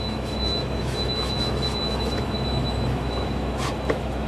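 Steady low hum with a thin high whine over it. Under it are soft rubbing sounds and a light knock near the end, as a hand spreads turmeric powder over the wooden floor of a bird nest box.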